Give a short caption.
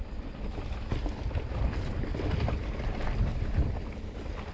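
Wind buffeting an action camera's microphone while a mountain bike rides a rough dirt trail, with tyre noise and frequent knocks and rattles from the bike over bumps. The rumble swells and eases over the ride.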